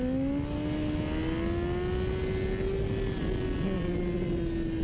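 Sport motorcycle engine pulling under throttle, its pitch climbing steadily for about three seconds, then holding and easing off slightly near the end, over a steady rush of wind and road noise.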